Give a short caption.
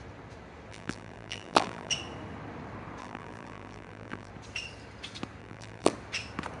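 Tennis balls being hit with a racket and bouncing on a hard court: a string of sharp pops.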